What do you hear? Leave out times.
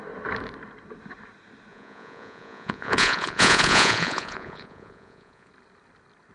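Ocean surf and water washing against the bow of a river board as it pushes out through breaking waves.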